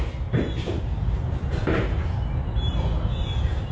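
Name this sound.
dumbbell thud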